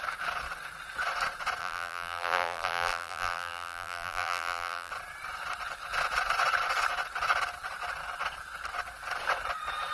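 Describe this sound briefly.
Bicycle rolling along a paved lane: a steady rushing noise with frequent small knocks and rattles from the bike and camera.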